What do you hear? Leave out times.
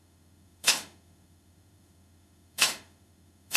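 Manual typewriter typed slowly with two fingers, heard from about four metres away.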